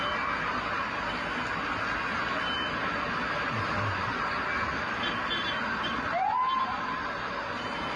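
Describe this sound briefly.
Steady city street traffic noise.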